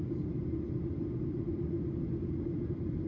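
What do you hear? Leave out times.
Steady cabin noise inside a Boeing 737-800 on approach: the low, even rumble of its CFM56-7B turbofan engines and the airflow over the fuselage, with a faint steady high tone above it.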